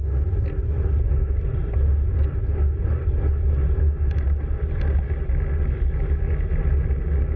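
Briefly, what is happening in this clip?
Wind buffeting the microphone of a road bike riding at speed, a steady heavy rumble, mixed with tyre and road noise and a few sharp clicks.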